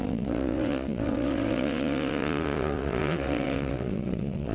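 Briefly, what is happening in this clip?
Dirt bike engine ridden hard on a motocross track, revving up and dropping back over and over as the throttle is worked, with scattered knocks from the bumpy ride.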